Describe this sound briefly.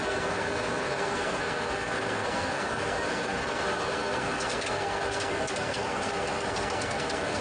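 Steady cockpit hum of a Boeing 737 Classic full flight simulator, a level engine-and-airflow drone holding several fixed tones.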